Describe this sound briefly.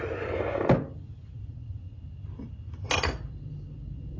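Glass dessert bowls being handled on a countertop.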